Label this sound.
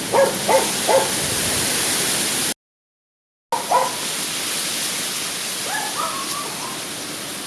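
bird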